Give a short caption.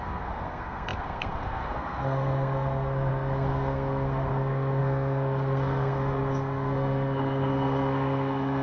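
An emergency-vehicle siren sweeps down in pitch.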